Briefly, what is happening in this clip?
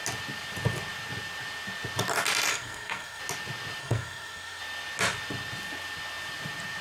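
Plastic K'nex rods and connectors clicking and rattling as they are handled and snapped together.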